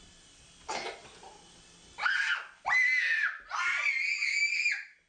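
A young child screaming three times in quick succession, high-pitched and loud, starting about halfway through.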